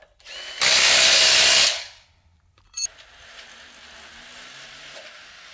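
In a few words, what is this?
power tool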